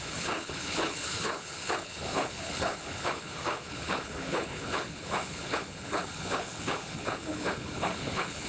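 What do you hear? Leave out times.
Steam locomotive No. 7828 Norton Manor, a GWR Manor class 4-6-0, pulling away with its train.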